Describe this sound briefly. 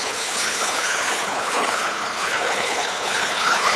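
Several electric radio-controlled model cars lapping a carpet track, their motors whining up and down in pitch as they accelerate and brake, over a steady hiss of tyres on carpet. The sound echoes in a large hall.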